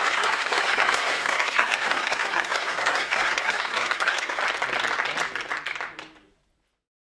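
Audience applauding in an auditorium; the applause fades out about six seconds in, leaving silence.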